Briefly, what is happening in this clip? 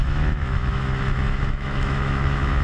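Bajaj Pulsar 200's single-cylinder four-stroke engine running at high revs under race load, over wind rush. It is a stock motor with only an aftermarket exhaust.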